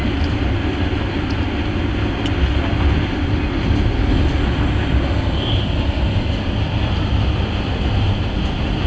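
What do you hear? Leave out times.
Steady rumble of a train carriage in motion, heard from inside.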